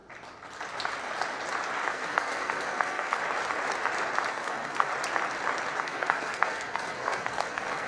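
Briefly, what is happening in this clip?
Audience applauding.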